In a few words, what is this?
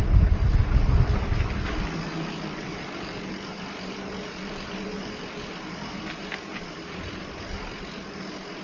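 wind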